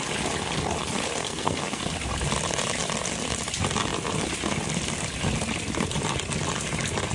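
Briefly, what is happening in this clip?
Water running and splashing down into a vessel.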